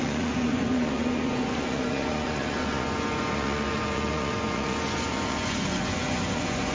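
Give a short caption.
A John Deere 5830 self-propelled forage harvester and a silage truck running side by side while chopping corn: a loud, steady engine drone with machinery noise.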